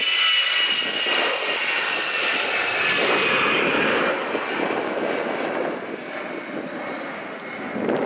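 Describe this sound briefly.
Airliner passing by the airfield.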